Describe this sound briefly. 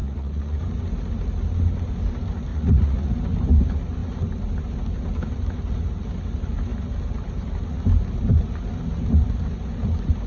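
Low, steady rumble of a car driving on wet city streets.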